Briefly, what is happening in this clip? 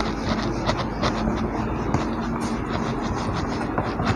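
A whiteboard being rubbed clean by hand with an eraser: a steady scrubbing made of many quick, short strokes across the board's surface.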